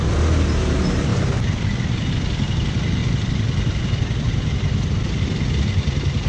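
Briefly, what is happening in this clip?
Yamaha Mio Sporty scooter's small single-cylinder engine running slowly in stop-and-go city traffic, with the low rumble of surrounding motorcycles and cars.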